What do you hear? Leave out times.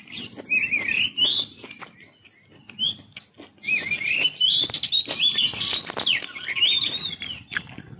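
Small birds chirping and twittering outdoors in quick clusters of rising and falling high notes.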